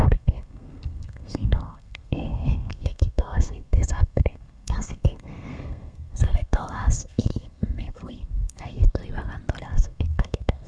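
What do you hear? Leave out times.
Soft whispering, broken up by frequent small clicks and knocks from the phone being handled and moved.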